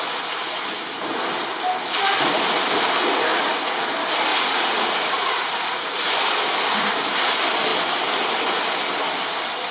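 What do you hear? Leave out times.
Steady rushing of running water.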